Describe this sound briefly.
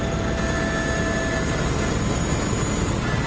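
Eurocopter AS350 B3 helicopter in cruise, heard from inside the cabin: a loud, steady rotor and turbine noise with a whine of several tones that drift slightly in pitch.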